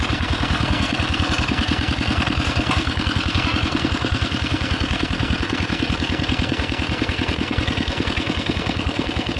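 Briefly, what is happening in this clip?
Yanmar two-wheel hand tractor's single-cylinder diesel engine running steadily while pulling a harrow through flooded paddy mud. It grows slowly fainter as the tractor moves away.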